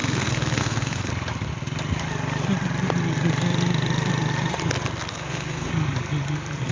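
Small engine of a moving vehicle running steadily, with road and wind noise over it; its pitch shifts slightly about halfway through.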